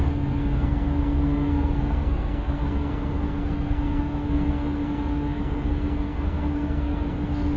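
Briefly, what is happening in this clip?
Hyderabad Metro train running between stations, heard from inside the car.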